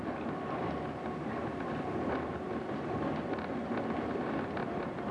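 Bavarian Zugspitze rack-railway train running downhill, heard from inside the carriage as a steady rumble and rattle with a faint whine.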